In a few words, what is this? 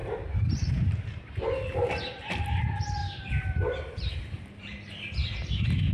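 dog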